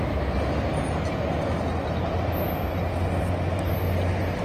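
Steady rumble of a freight train heard out of sight, with a low hum underneath that stops near the end.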